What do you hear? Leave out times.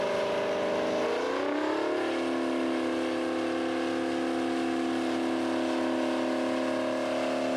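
The Rite 750 Earthquake tractor's Detroit Diesel 12V92 two-stroke V12 diesel engine working under load as it pulls a 20-bottom moldboard plow.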